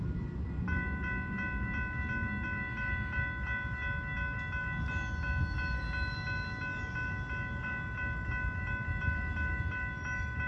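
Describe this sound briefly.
Train horn sounding for a grade crossing.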